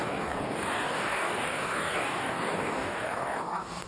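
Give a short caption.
Wind rushing loudly over a flying tricopter's onboard camera microphone.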